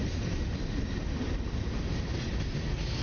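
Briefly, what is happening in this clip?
Freight cars of a long mixed freight train rolling past at track side.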